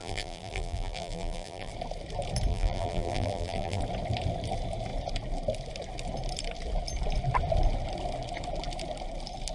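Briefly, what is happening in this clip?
Underwater water noise picked up by a diver's pole-mounted camera, a steady wash with scattered clicks, with the scuba regulator's breathing and exhaled bubbles swelling now and then.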